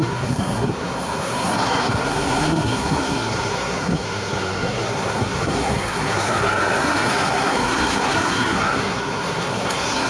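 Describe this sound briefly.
MTA city transit buses driving past, their engines running with a whine that rises and falls, amid street traffic.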